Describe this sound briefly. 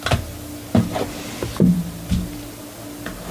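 Hands handling cardboard trading-card boxes on a tabletop.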